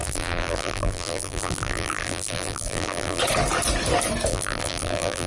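Wire whisk beating thin pancake batter in a plastic bowl as milk is poured in: a quick run of light clicks and liquid sloshing. A single thump just before the end.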